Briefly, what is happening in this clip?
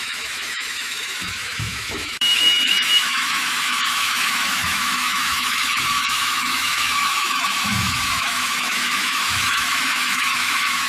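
Motorized Thomas & Friends toy train's small electric motor whirring steadily with a thin high whine as it runs along plastic track.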